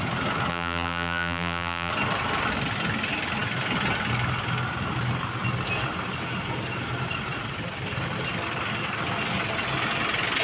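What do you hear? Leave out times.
JCB 3DX backhoe loader's diesel engine running under load close by, as the machine digs and loads. Scattered knocks of soil and stones are heard, along with a few short high tones.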